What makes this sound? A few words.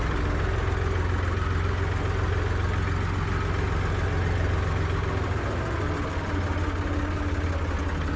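tractor engine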